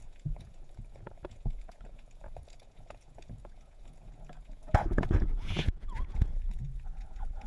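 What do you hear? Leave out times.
Underwater sound picked up by a GoPro in its waterproof housing: a steady fizz of fine clicks and water noise.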